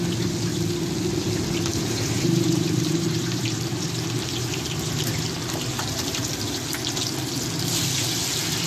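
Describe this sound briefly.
Chapli kebabs frying in a wide pan of hot oil: a steady sizzle that swells louder at times, with a low steady hum underneath.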